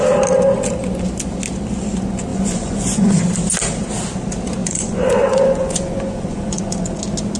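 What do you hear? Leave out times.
Scattered small clicks and light scrapes of fingers and a thin metal tool working the opened internals of a Redmi Note 7 Pro while a replacement battery's connector is fitted.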